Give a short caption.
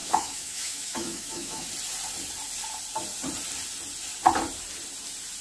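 Diced bacon, calabresa sausage and onion sizzling steadily as they fry in oil in a saucepan, with a few sharp knocks of the stirring utensil against the pan.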